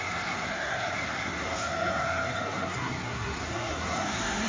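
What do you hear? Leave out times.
Automated side-loader garbage truck working its hydraulic arm: the engine and hydraulic pump whine up and down with each lift and dump, mixed with knocks and clatter of the cart and green waste dropping into the hopper.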